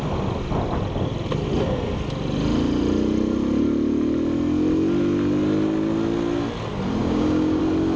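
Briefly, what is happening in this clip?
Keller Crono 110 moped's 110 cc engine running under way, heard from on board.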